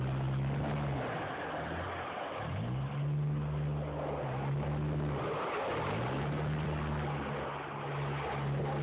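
Stock 2001 Honda Civic EX coupe's four-cylinder engine working under throttle while the car slides on trays: the revs drop sharply and climb back three times, then hold steady, over a constant rushing noise.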